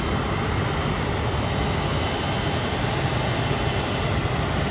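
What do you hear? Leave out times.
Airbus Beluga XL's Rolls-Royce Trent 700 turbofans running at low power as the aircraft rolls on the ground: a steady jet roar with a faint whine over a deep rumble.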